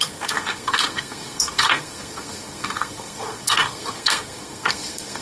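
Light, irregular clicks and taps of a small screwdriver and fingers working at the metal drive bracket of an all-in-one PC while the drive is screwed back in, the sharpest a little under two seconds in and again near four seconds.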